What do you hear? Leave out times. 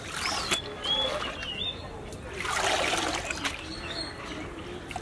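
Water splashing as a plastic colander is swished in a drum of water.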